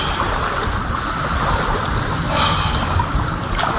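Wind rumbling on the microphone, with small waves lapping at a lake shore. Near the end comes a hand splash in shallow water.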